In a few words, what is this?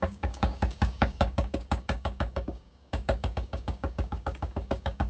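ink pad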